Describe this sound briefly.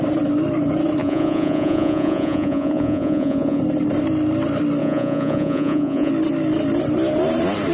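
Dirt bike engine running as the bike is ridden, its pitch rising and falling with the throttle, heard loud and close with a steady hiss.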